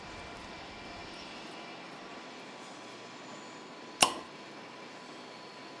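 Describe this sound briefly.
Electric-hauled Intercity passenger train rolling through curved track and points: a steady rumble of wheels on rails with faint high wheel squeals.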